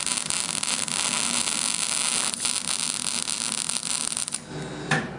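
Electric arc welding on a steel plate: a loud, steady, sizzling crackle of the arc that cuts off suddenly about three-quarters of the way through, followed a moment later by a brief knock.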